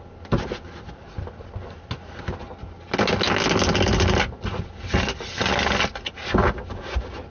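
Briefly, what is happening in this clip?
A deck of tarot cards being riffle-shuffled by hand.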